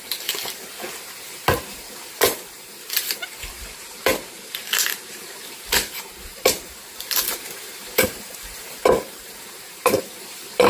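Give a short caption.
An axe chopping into a log to hollow it out into a trough.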